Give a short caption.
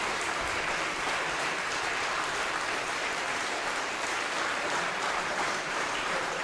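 Concert audience applauding.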